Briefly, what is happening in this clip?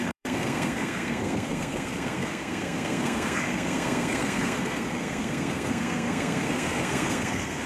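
A container freight train hauled by a class 441 electric locomotive passes.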